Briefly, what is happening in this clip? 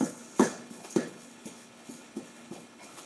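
Chopsticks stirring flour and water into dumpling dough in a stainless steel bowl, clicking and scraping against the metal at irregular moments.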